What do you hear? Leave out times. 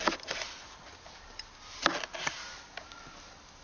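Kitchen knife chopping sturgeon into chunks on a wooden cutting board.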